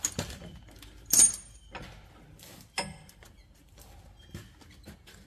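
Metal clinks and taps of steel U-bolts and bracket hardware being handled and fitted onto a tie rod. The loudest, ringing clink comes about one and a half seconds in, with another about three seconds in.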